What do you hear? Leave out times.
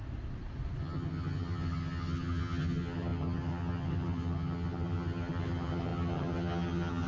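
Road traffic.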